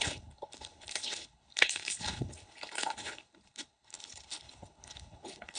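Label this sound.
slime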